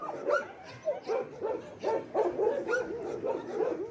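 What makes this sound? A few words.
dog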